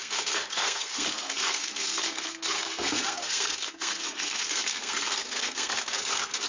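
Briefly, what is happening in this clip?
Aluminium foil crinkling as hands press and fold it into an air fryer basket: a dense, continuous crackle.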